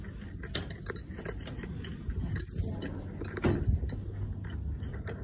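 Handling noise from a phone carried by someone walking: scattered light clicks and knocks over a low rumble, with a louder thump about four seconds in.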